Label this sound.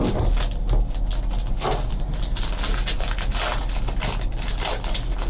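card pack wrapper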